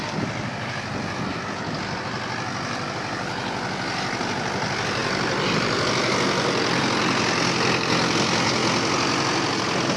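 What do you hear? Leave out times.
Mahindra 415 DI tractor's four-cylinder diesel engine running under load as it tows a sand-laden trolley.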